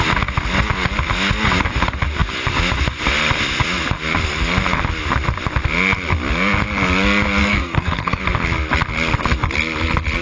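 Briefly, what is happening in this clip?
Dirt bike engine running hard through snow, its pitch rising and falling constantly as the rider works the throttle.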